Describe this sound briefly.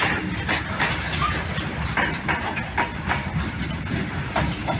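Goods train's covered wagons rolling past: a steady rumble with a stream of irregular clacks and knocks from the wheels.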